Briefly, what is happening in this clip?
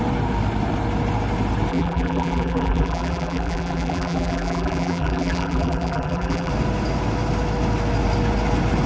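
Mahindra combine harvester running while cutting ripe rice.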